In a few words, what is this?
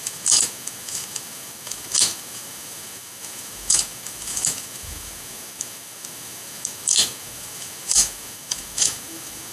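slime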